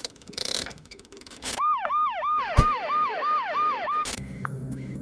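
A siren sounding in a rapid up-and-down yelp, about three cycles a second, for a couple of seconds, with a single thud partway through. It is preceded by a few short hissing bursts and followed by a low steady hum.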